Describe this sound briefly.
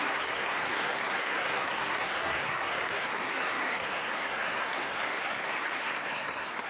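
Audience applauding, steady.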